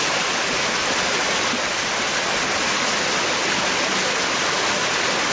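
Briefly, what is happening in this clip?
Steady rushing water noise, an even hiss that drops suddenly in level a few times and comes back up.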